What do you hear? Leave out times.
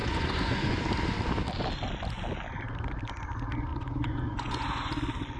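Royal Enfield Himalayan's single-cylinder engine running steadily as the motorcycle climbs a hairpin road, with a steady low beat.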